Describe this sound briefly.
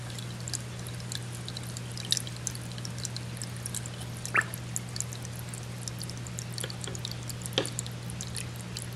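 Aquarium filter running: water pouring and trickling steadily over a constant low hum.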